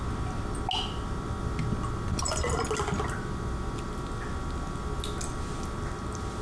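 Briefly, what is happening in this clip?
A can of mango drink being opened and poured into a glass.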